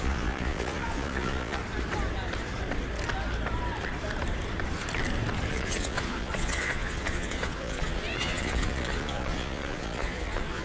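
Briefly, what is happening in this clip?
Outdoor street ambience: indistinct chatter from a crowd of onlookers and a steady patter of steps on asphalt, with a low wind rumble on the microphone.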